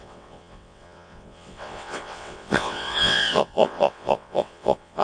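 A northern pike striking a lure right beside the boat: a loud splash about halfway through, with an excited shout over it, then a quick run of short excited yelps.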